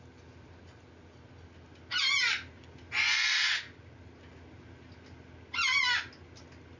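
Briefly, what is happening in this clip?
Red-sided eclectus parrot chick giving harsh, raspy squawks, eight in all in bouts of one to three. Some are longer, noisy screeches and others shorter calls with a wavering, falling tone. These are the food-begging calls of a hand-fed chick.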